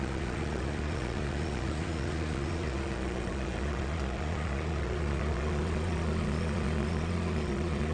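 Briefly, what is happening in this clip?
Narrowboat's diesel engine running steadily at low revs while cruising slowly.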